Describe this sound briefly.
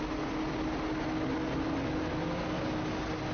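Volvo B12M biarticulated city bus's diesel engine heard from the driver's cab, running steadily and slowly rising and falling in pitch as the bus creeps along in traffic.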